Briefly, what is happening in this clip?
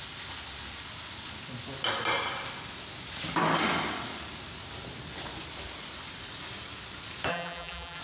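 Food frying in hot oil in a pan, a steady sizzle, with occasional clinks and knocks of metal tongs against steel cookware.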